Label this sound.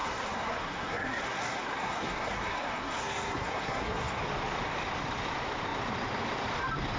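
truck engine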